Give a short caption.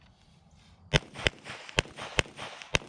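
A low rumbling noise.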